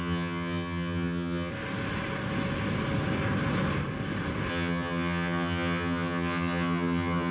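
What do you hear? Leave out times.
Embraer E175 jetliner's twin General Electric CF34 turbofan engines at takeoff power during the takeoff roll, a roar with a faint whine.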